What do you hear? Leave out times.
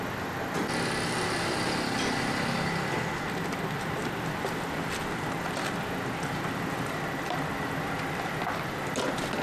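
Kitchen utensils clinking against pots and bowls: scattered sharp clinks.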